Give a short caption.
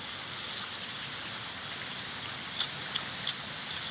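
Steady high chirring of an insect chorus.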